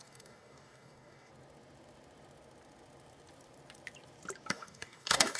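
Water splashing as a common snapping turtle lunges in its tank: a few sharp splashes from about three and a half seconds in, then a loud burst of splashing and sloshing near the end, over a faint steady hum.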